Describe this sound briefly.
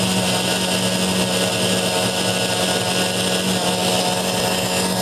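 K&B 82 two-stroke glow engine driving a Turbax III ducted fan with a cut-down 9-blade Ramtec rotor.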